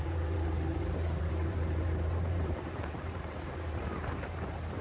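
Ferry engine running with a steady low drone over a steady hiss; the drone eases a little about three seconds in.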